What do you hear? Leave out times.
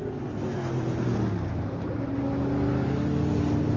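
Several dirt-track limited modified race cars running laps, their engines revving up and easing off as they pass, with several engines heard at once and the pitch rising and falling again and again.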